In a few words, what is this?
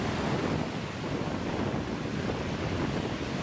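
lake waves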